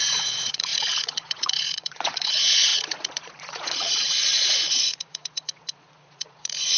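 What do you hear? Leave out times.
Fly reel's click-and-pawl drag ratcheting loudly in rapid on-and-off runs, a sign of line being pulled off the reel, as by a hooked salmon. Before it, the river's flow hisses steadily.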